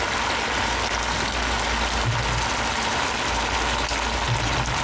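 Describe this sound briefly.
Chicken thighs and legs with sliced calabacitas frying in an enamelled cast-iron Dutch oven: a steady sizzle with a few faint pops.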